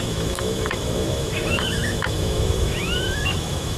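Smooth-billed anis (anu-preto) giving their rising, whining whistled calls, several short upward-gliding notes, over a steady high insect drone. A few sharp clicks are scattered through.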